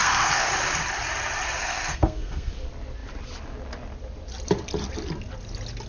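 Water running loudly for about two and a half seconds, ending in a sharp click. Then, near the end, a quieter pour of water from a plastic measuring cup onto pasta shells in the pressure cooker's inner pot.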